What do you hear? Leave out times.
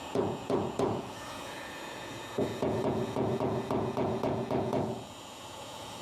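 Paintless dent repair knockdown tool tapped with a hammer against the steel body panel of a 1966 Chevrolet Impala, knocking down high spots while finishing a dent. Sharp taps come in short groups of two or three.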